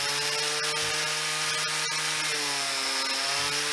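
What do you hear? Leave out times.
An electric angle grinder is running as it cuts into a solid French oak beam.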